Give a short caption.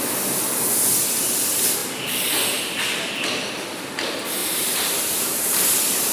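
Toilet paper converting line running: a steady machine din.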